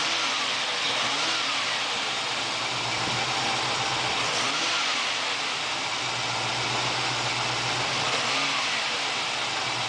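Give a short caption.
Rover SD1 engine idling while warming up after a cold start.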